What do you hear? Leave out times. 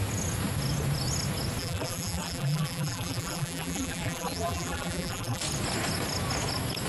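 Insects chirping.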